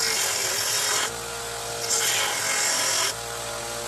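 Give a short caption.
A low steady hum.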